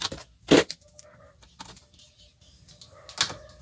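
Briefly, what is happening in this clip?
Handling of a power cord and its plug against a bench power supply and workbench: a few sharp knocks and clicks with light rattling in between.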